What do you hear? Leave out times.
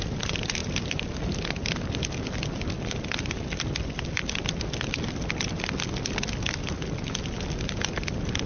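Wood fire burning in a fireplace: a steady low rush of flame with frequent irregular crackles and pops from the burning split logs, a few of them louder, sharper snaps.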